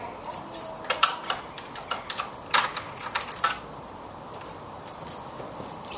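A bunch of keys jangling, with sharp metal clicks and rattles as a key and latch are worked at a wooden gate's lock, for about four seconds. After that only a single faint click.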